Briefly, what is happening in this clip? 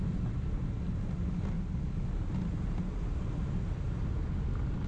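Steady low rumble of wind buffeting the microphone of a GoPro Hero 5 Black on a moving vehicle at road speed, with vehicle and traffic noise under it.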